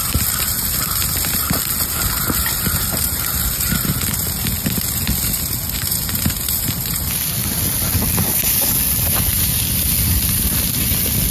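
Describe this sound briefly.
Wood fire crackling under meat sizzling in a wire grill basket, with frequent sharp pops over a steady hiss.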